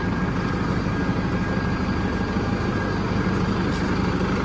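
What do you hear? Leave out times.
Massey Ferguson 5712 tractor's four-cylinder diesel engine idling steadily.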